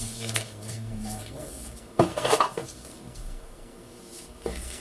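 Trading cards and plastic toploaders being handled and set down on a table: quiet clicks and rustling, with a short cluster about two seconds in and a single click near the end.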